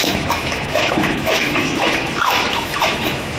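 Close-up eating sounds of rice with chickpeas being eaten by hand: faint chewing with irregular small smacks and clicks, the loudest about two and a half seconds in.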